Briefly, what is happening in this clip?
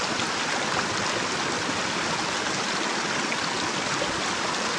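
Small, shallow natural stream flowing over a little cascade: a steady, even rush of running water.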